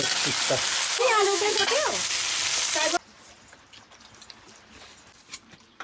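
Hot oil sizzling loudly as food fries in a pan, with a high, wavering voice-like call over it in the middle. About three seconds in the sizzle cuts off suddenly, leaving only faint clicks and knocks.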